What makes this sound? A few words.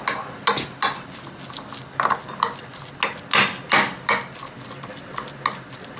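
spoon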